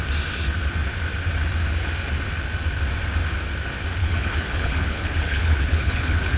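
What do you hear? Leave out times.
Yamaha Fazer 250's air-cooled single-cylinder engine running steadily while the motorcycle cruises along a road, under heavy wind rumble buffeting the on-bike camera microphone.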